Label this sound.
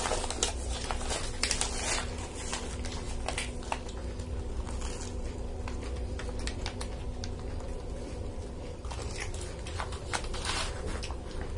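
paper wrapper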